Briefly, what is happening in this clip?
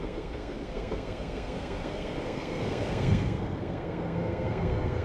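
London Overground Class 710 electric train arriving at the platform.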